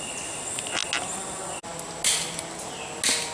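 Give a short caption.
Rainforest riverside ambience.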